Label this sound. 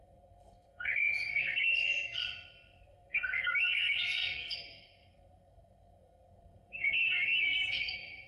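bird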